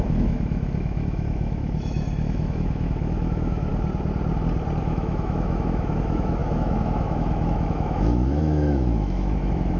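Motorcycle engine running steadily while being ridden. About seven and a half seconds in, the revs rise and fall once in a quick blip.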